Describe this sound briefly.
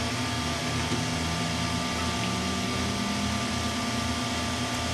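Diesel engines of a line of railway tie-gang maintenance machines running steadily with a fast, even throb.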